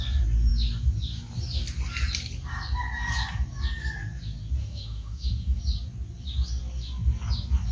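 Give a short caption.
Chickens.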